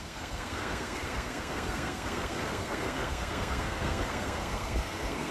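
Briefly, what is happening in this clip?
Rough surf breaking and washing up a sandy beach in a strong gale over 20 knots, the wind buffeting the microphone with a low rumble.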